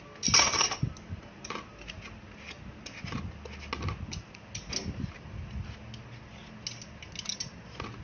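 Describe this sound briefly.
Irregular small clicks, taps and scrapes of hand food preparation, with peelings and scraps dropping into a plastic colander.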